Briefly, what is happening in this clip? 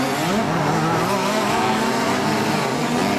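Several large-scale RC Baja buggies' small two-stroke petrol engines racing together, each revving up and easing off, their pitches rising and falling and overlapping.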